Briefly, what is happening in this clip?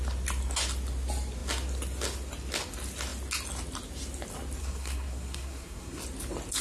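Close-miked chewing and mouth sounds of a person eating rice with bamboo shoots and greens by hand: faint, scattered smacks and small crunches. A steady low hum runs underneath.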